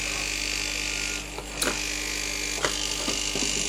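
Hot air rework station's blower running with a steady hum, a few light clicks over it.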